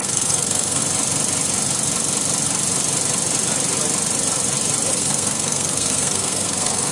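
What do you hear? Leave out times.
Wall-mounted exhaust fan running noisily: a steady drone with a high hiss and several constant tones, unchanging throughout.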